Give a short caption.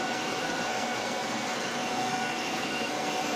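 Handkerchief pocket tissue production line running: a loud, steady machine noise with a constant high whine made of several steady tones.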